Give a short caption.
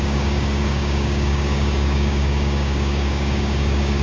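Cessna 172R's four-cylinder Lycoming engine and propeller droning steadily in cruise flight, heard inside the cabin as a deep, even hum.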